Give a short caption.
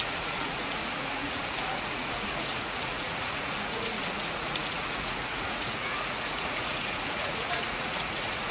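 Heavy rain falling steadily on corrugated metal sheeting and leaves, with a stream of runoff pouring off a roof edge onto the ground. An even hiss sprinkled with many small drop ticks, with no breaks.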